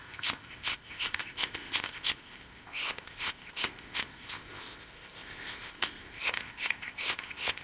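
Carving knife shaving thin curls off a wooden spoon blank: a quick series of faint, crisp slicing strokes, with a lull of a couple of seconds in the middle.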